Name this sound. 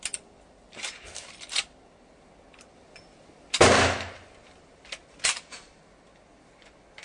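rifle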